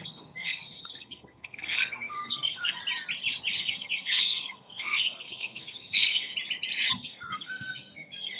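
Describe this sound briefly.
A flock of parrots chattering and squawking, with many short high-pitched calls overlapping without a break.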